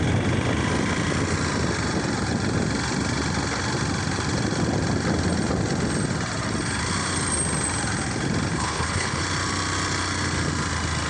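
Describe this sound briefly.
Motorcycle engine running steadily while riding, with road noise from the tyres.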